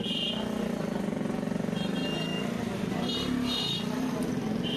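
Street traffic: a motor vehicle engine running close by, with short high-pitched ringing signals sounding several times over it.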